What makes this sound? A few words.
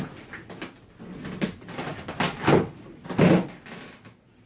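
balloons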